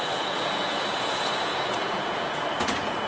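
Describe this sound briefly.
Steady industrial machinery noise with a high, steady whine, from a pipe-handling line moving a large coated steel pipe along its conveyor.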